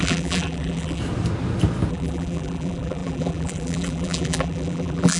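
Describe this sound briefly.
Small handling noises of objects being moved on a table.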